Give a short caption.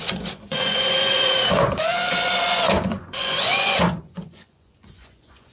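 Cordless drill driving screws to fix metal caster wheels to a wooden cabinet. It runs in two spells of short bursts.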